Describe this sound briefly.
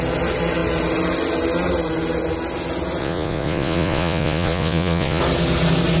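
Six-rotor agricultural spraying drone flying low while spraying.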